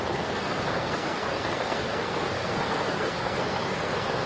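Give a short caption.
Swollen, fast-flowing floodwater rushing steadily, a constant even roar of moving water with no breaks.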